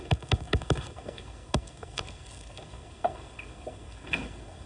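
Calculator keys being pressed, sharp clicks: four in quick succession in the first second, then two single presses and a few fainter taps, as 15 divided by cos 60 is keyed in.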